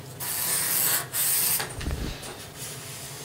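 Pencil scratching across paper in several long strokes with short gaps between, as straight guide lines are drawn and darkened. A soft low bump about halfway through.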